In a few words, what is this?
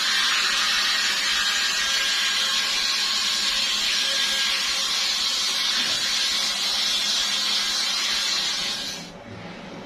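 hair dryer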